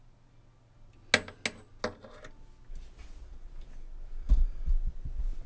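Four sharp metallic clinks in quick succession about one and a half seconds in, as the flame sensor, screwdriver and sheet-metal parts knock together. Then low, bumpy rumbling from the camera being handled, growing louder near the end.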